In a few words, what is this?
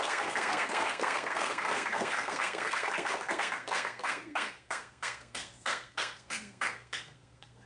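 applause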